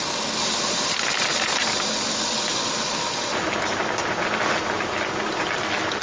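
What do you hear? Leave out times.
A pot of kimchi udon broth boiling hard on a portable gas stove, a steady rushing hiss and bubbling.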